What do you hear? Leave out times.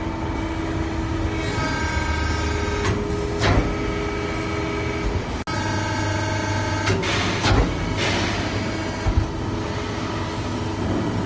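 Hydraulic press brake's electric pump motor and hydraulic pump running, a steady hum with a whine of several held tones, broken by a few short sharp knocks.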